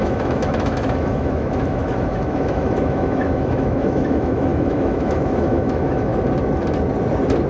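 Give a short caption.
DSB class MY diesel-electric locomotive, with its GM two-stroke V16 engine, running at a steady drone with a steady whine as it rolls slowly along the line.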